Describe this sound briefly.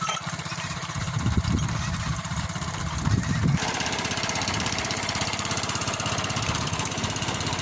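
Motorcycle engine running steadily, driving a well pump through its rear wheel to pull water.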